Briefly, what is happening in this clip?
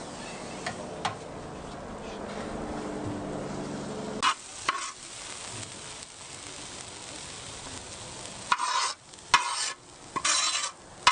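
Metal spoon scraping and knocking beetroot out of a frying pan into a cauldron of boiling broth.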